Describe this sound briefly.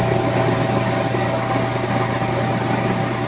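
Steady low machine hum with a faint, thin steady tone above it and no other events.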